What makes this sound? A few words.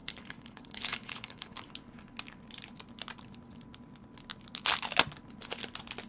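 foil wrapper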